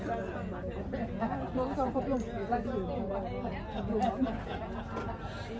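Chatter of many people talking at once, overlapping conversations with no single voice standing out.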